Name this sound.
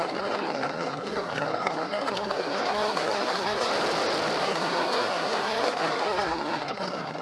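roller coaster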